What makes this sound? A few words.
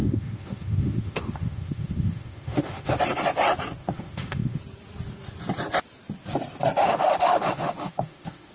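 knife cutting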